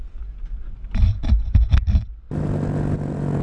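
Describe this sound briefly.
Motorcycle engine running steadily while riding, heard from a helmet camera with wind and road noise.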